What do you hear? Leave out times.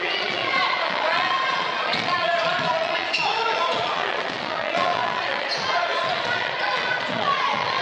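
A basketball bouncing on a hardwood gym floor during play, over steady crowd voices and shouts.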